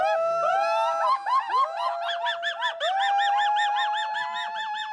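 Several loud, high-pitched hoots sounding over one another, some held steady and some swooping, with a fast warbling run in the middle.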